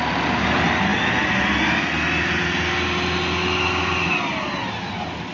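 Diesel tractor engine running under load as it pushes soil with a blade. The low engine rumble drops away about four seconds in and the sound eases off near the end.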